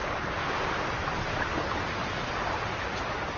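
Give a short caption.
Steady seaside ambience: gentle waves lapping at the shore under a light breeze.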